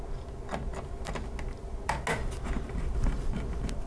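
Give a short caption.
Scattered sharp clicks and taps of a 2.5-inch SSD being seated in a Lenovo G50-70 laptop's drive bay and a small screwdriver working its mounting screw.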